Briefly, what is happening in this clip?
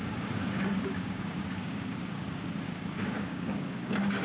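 Engine of construction machinery running steadily, a continuous low hum.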